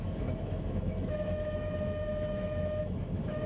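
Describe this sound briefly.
Interior of a Manx Electric Railway electric tramcar, Vestibuled Saloon No. 6, running along the line: a steady whine from the traction motors and gearing over a continuous wheel-on-rail rumble.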